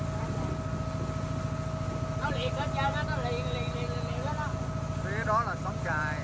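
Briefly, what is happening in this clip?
A small river boat's engine running steadily, a constant drone with a steady whine on top, with voices talking over it at times.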